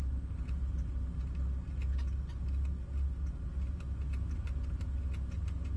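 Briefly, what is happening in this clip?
Locomotive cab noise.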